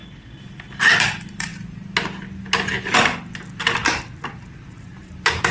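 Sharp mechanical clicks and clunks of a Sony portable radio-cassette player being handled: its piano-key buttons pressed and the cassette door opened and snapped shut, about a dozen separate clicks, with the loudest knocks about a second and a half and three seconds in.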